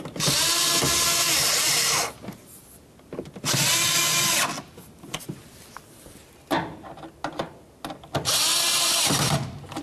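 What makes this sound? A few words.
cordless drill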